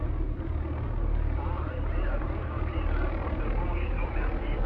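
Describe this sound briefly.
Wind rumbling steadily over the microphone of a camera mounted on a moving road bike.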